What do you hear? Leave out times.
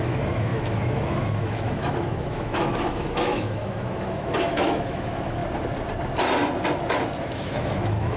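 Madill 120 grapple yarder's diesel engine running steadily as the machine works a log with its grapple, heard from inside the operator's cab.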